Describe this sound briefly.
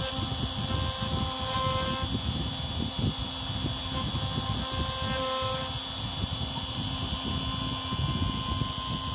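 OpenBuilds CNC router running, its spindle and bit cutting into a wooden sign board with a steady grinding rumble and a constant high whine. Fainter tones come and go in short stretches as the axes move between cuts.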